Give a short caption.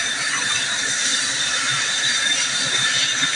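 Salon shampoo-bowl sprayer running steadily, water hissing onto hair and into the basin.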